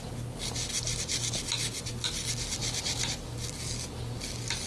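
Bronze chamber brush on a cleaning rod scrubbing the chamber and locking-lug area of an AR-15 upper, twisted and worked in and out to break up debris: faint, repeated bristle-on-metal rubbing with a few light clicks.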